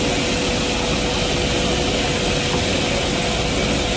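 Air fryer's fan running with a steady whoosh and a constant hum.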